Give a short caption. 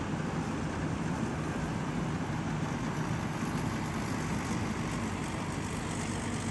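Rice combine harvesters running while cutting rice: a steady diesel engine drone with the noise of the cutting and threshing machinery.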